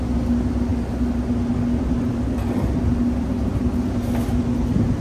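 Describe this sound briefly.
Steady mechanical hum with a low rumble, typical of rooftop air-conditioning equipment running, with a few light clicks and knocks from the condenser fan motor and blade assembly being handled.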